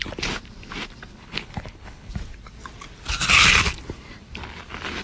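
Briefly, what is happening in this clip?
Close-miked crunching and chewing of food.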